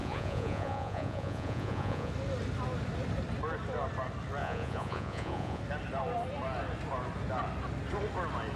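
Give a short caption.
Farmall tractor's engine running steadily under load, pulling a weight-transfer sled at a slow, even pace, with people's voices talking over it.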